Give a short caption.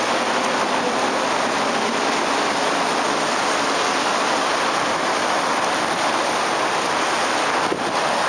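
Steady hiss of rain and wet street noise.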